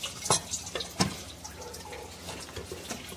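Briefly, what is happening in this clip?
Antifreeze dripping from the engine onto the floor in scattered drops as the water pump is lifted out, faint and irregular.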